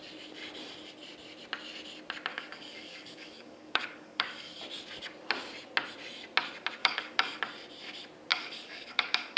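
Chalk writing on a blackboard: scratchy strokes broken by many short sharp taps as the chalk meets the board for each letter.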